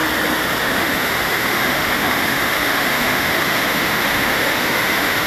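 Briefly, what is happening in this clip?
Heavy rain pouring down, with runoff water rushing in sheets across the pavement and street: a steady, unbroken noise.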